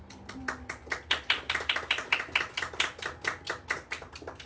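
Hand clapping from a few people: a quick, even run of claps, about five a second, that stops shortly before the end.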